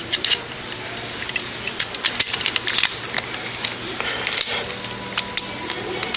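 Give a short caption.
Small metal parts clicking and tapping at irregular moments as a trigger-guard lock attachment is handled and fitted onto the other side of a pistol's trigger guard.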